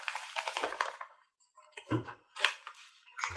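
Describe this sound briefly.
Paper parcel wrapping rustling as the parcel is handled and set down with a knock.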